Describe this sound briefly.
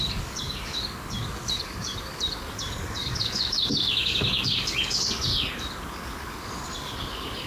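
Songbirds singing.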